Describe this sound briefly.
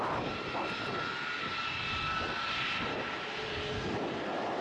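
KC-135R Stratotanker's four CFM56 (F108) turbofan engines running at taxi power as the jet rolls past, with a steady whine over the jet noise.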